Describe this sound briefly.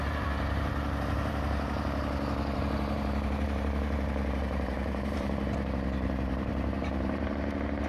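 Several heavy Scammell 6x6 trucks running together as they pull in a convoy, a steady low engine drone.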